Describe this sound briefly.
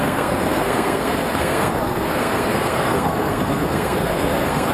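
Steady rush of airflow over the onboard camera's microphone on a flying FPV model plane.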